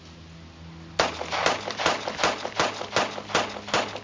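CZ P-09 9mm pistol fired in a rapid string of shots, about four or five a second, starting about a second in.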